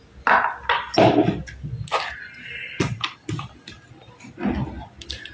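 Plastic clicks and knocks of a hand pull-cord vegetable chopper being handled as its blade insert is set into the bowl, with a brief scraping squeak about two seconds in.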